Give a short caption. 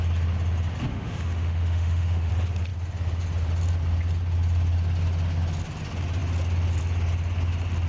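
Fire truck's diesel engine running with a deep, steady drone.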